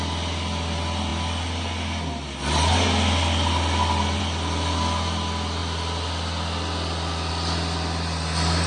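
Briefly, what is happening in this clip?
Engine of a JLG 660SJ telescopic boom lift running steadily with a low hum.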